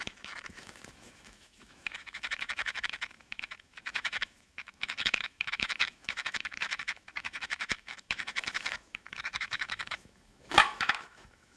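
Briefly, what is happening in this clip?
Rapid scraping strokes of an abrader rubbed back and forth along the edge of a Swan River chert core, in bouts, grinding the striking platform so it will not collapse under the billet.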